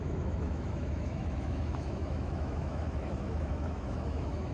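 Railway station platform ambience: a steady low rumble with an even background hiss and no distinct events.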